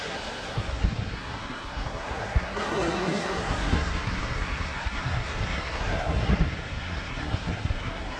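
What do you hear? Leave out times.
Small surf washing onto a sandy beach, with wind rumbling on the microphone.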